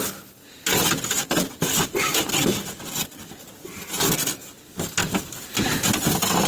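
Scattered light clinks, knocks and scraping of metal as a part is worked into place in a car's engine bay beside the radiator.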